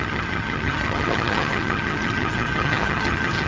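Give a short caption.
A vehicle engine idling steadily, with water lapping against the boat and trailer.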